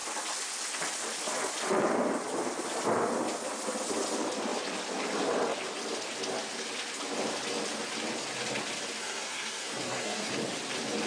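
Thunderstorm: steady rain falling, with a roll of thunder that breaks about one and a half seconds in and rumbles on in waves for several seconds.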